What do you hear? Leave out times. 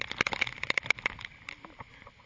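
Storm wind and rain from a tornado buffeting the camera's microphone.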